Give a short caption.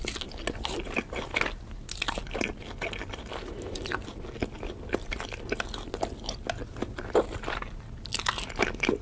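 Close-miked eating sounds: first wet chewing of a spicy saucy dish as separate sharp clicks and smacks, several of them loud.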